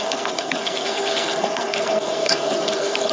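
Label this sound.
stirring pot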